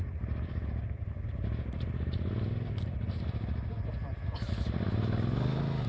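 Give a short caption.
Enduro motorcycle engines running on a dirt trail: a steady low engine drone throughout.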